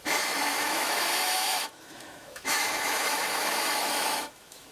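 A person blowing hard through a metal tube into wood-fire embers to get the fire going: two long, steady blowing hisses of nearly two seconds each, with a short pause for breath between them.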